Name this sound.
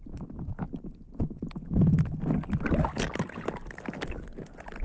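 water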